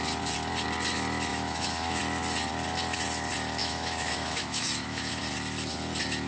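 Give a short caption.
Backpack brush cutter engine running under load as it cuts grass and weeds, its pitch wavering up and down as the throttle is worked, with many sharp clicks over it.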